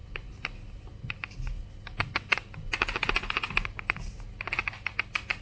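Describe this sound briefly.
Plastic 50 ml screw-cap centrifuge tube handled in the hands, giving faint light plastic clicks.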